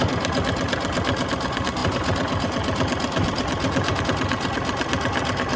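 Baby Lock embroidery machine running at reduced speed with a rapid, even stitching rhythm, sewing a tack-down stitch through thick layers of fabric, insulated lining and batting in the hoop.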